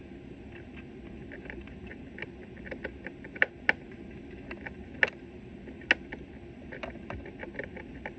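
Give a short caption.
Irregular light clicks and ticks, with a handful of sharper, louder clicks, over a steady low hum.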